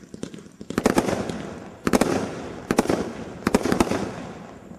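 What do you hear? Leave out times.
A 500-gram consumer fireworks cake firing.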